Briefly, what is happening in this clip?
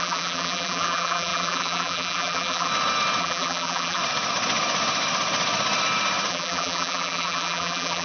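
MV-22 Osprey's Rolls-Royce AE 1107C turboshaft engines and proprotors running on the ground: a steady high turbine whine over rotor noise.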